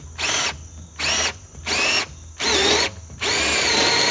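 Ryobi cordless drill driving a paddle (spade) bit into the rubber sidewall of a tractor tire. The motor runs in about five short trigger pulls, each spinning up with a rising whine, the last one the longest.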